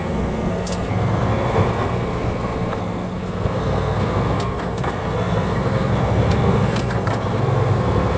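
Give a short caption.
Inside the cab of a semi-truck driving through city traffic: a steady low diesel engine drone with road noise, swelling and easing as the truck speeds up and slows. Occasional short sharp clicks sound over it.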